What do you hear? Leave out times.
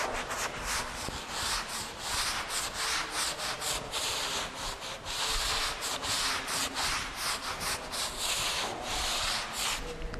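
Chalk being wiped off a blackboard with a duster: rapid back-and-forth rubbing strokes.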